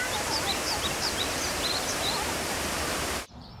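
Waterfall rushing in a loud, steady wash of falling water, with faint high chirps over it. It cuts off abruptly shortly before the end.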